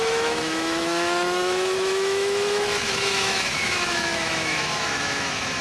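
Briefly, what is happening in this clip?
Suzuki GSX-R 750 inline-four sport-bike engine heard from on board, with wind rush.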